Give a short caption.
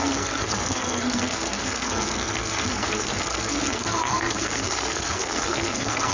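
Thick potato and pea gravy simmering in a pan: a steady bubbling hiss.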